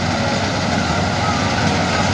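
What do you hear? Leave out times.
Combine harvester running steadily while cutting rice, a continuous engine and machinery drone that grows slightly louder as the machine comes closer.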